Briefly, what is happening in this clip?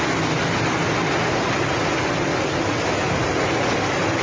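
Heavy tropical rain pouring down, a steady loud rush of falling water.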